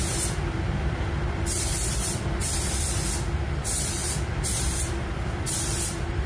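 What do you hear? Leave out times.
Gravity-feed paint spray gun hissing as pearl white basecoat is sprayed, the hiss cutting out briefly many times as the trigger is let go between passes. A steady low hum runs underneath.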